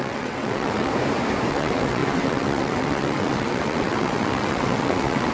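A steady rushing noise with no distinct events, holding an even level throughout.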